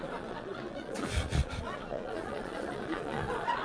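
Audience laughing and chuckling at a joke, with a short cluster of sharp hits about a second in.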